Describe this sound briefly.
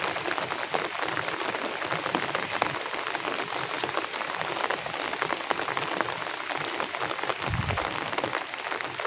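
Steady rain falling: a dense, even patter of raindrops.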